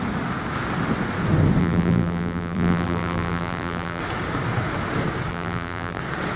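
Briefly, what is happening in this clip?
Heavy rain on a flooded road.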